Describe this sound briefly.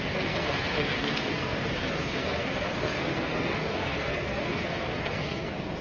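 A model steam locomotive and its rake of coaches running along the layout track, set against the steady hubbub of a crowded exhibition hall.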